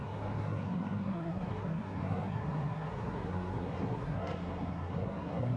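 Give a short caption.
V8 sports cars' engines and exhausts running hard in a road tunnel, echoing off the walls. The engine note rises and drops in steps as they accelerate and change gear.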